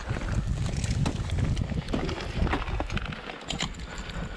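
Ice axe picks striking into waterfall ice: about six sharp, separate impacts, the last two in quick succession.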